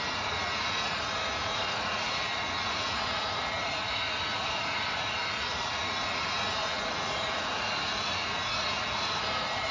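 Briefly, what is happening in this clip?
Handheld electric heat gun running steadily, its fan blowing with a constant motor whine and no change in pitch, drying freshly applied paint or texture on a craft piece.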